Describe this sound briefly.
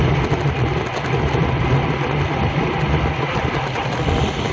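Steady wind rush on a handlebar-mounted camera's microphone, with tyre noise from a road bike riding at about 24 mph.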